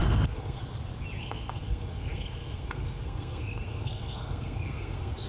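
A loud low rushing rumble cuts off suddenly under half a second in, leaving quiet open-air background with scattered short bird chirps and a few faint clicks.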